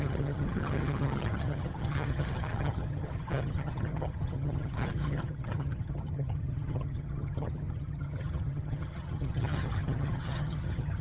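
Wind buffeting the microphone in a steady heavy rumble, with choppy water splashing and slapping against the kayak's hull.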